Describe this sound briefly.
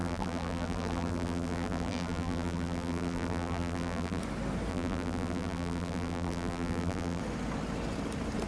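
A boat motor running steadily: a constant hum over a steady hiss of water.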